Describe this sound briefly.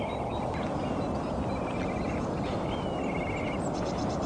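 Black kite giving its whinnying call again and again, each call a high falling whistle that breaks into a fast quavering trill. Under the calls runs a steady low rushing noise.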